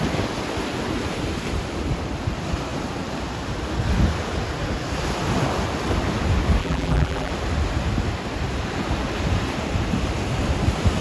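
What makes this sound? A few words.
ocean waves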